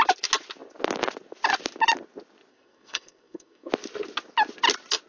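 Crimp tool squeezing blue insulated spade terminals onto thin wires: a series of short squeaks and creaks with brief gaps between them.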